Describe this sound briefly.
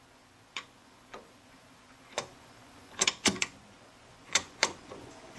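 Band switch of an EF Johnson Ranger II tube transmitter being turned through its detented positions: about a dozen sharp clicks at irregular intervals, some in quick pairs. The switch, formerly seized, now turns smoothly and freely.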